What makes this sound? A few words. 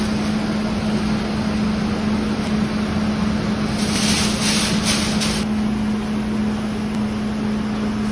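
machine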